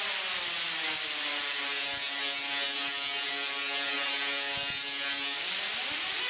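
Zeusaphone ZX-160 singing Tesla coil arcing into the air, its sparks giving a harsh buzzing tone. The pitch slides down, holds low and steady for several seconds, then sweeps back up near the end as the drive frequency is changed.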